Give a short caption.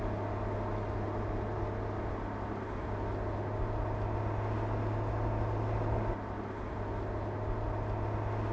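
Mercedes-AMG CLS 53's turbocharged inline-six running steadily at cruising speed, with tyre and road noise. The engine tone changes abruptly several times, as the sound jumps from one take to the next.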